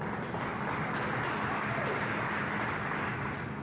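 An audience applauding, the clapping building up within the first second, holding steady, then easing off near the end.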